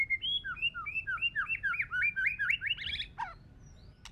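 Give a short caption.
White-rumped shama (chòe lửa) singing in loud bursts of varied whistled phrases. The phrases run between short pauses and include rapid runs of repeated notes, with sharp clicks between them.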